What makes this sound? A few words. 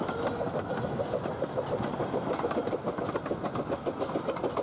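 train wheels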